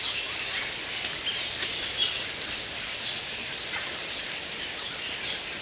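Forest ambience: scattered short bird chirps and calls over a steady high hiss, cutting off abruptly near the end.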